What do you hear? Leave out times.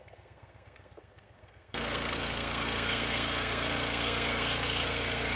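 A faint engine idling in the distance.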